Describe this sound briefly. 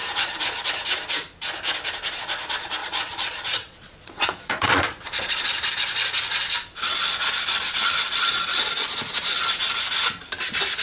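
Hand work on plywood boat panels: continuous rubbing and scraping of wood on wood, like hand sanding.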